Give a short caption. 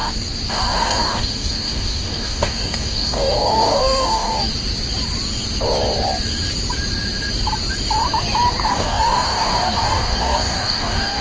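Red junglefowl crowing several times.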